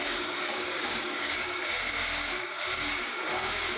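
Automatic template sewing machine stitching quilting lines through a thick cotton jacket panel, the needle running fast with a rasping mechanical noise that swells and dips every half second or so as the template carriage moves.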